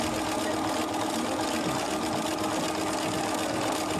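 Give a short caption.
Bernina B 335 sewing machine running steadily, stitching fabric.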